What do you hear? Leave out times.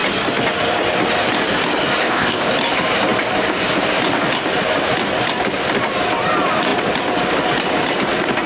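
Vintage passenger coaches of a steam excursion train rolling past close by: a steady rumble of wheels on rail with repeated clickety-clack over the rail joints.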